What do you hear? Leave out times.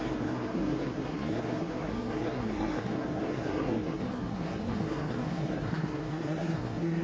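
Interior of a MAN 12.240 midibus under way: its six-cylinder diesel engine pulls through the ZF automatic gearbox over steady road and body noise.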